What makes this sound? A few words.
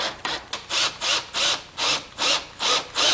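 cordless drill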